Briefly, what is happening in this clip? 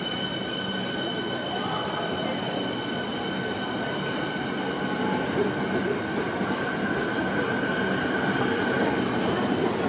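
Metro suburban electric train pulling out of the platform: the rumble of the carriages rolling past.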